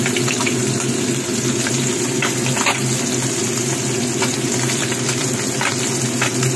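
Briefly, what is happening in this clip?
Oil sizzling steadily under food frying in a pan, while a utensil stirs and tosses cabbage and pork, clicking and scraping against the pan at uneven intervals.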